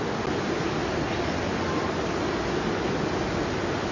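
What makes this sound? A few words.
ambient noise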